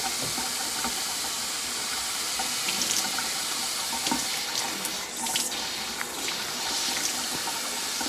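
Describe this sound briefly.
Tap water running steadily while a dog's coat is rinsed of conditioner.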